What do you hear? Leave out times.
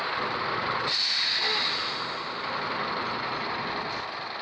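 International cabover dump truck running steadily with its bed raised for dumping.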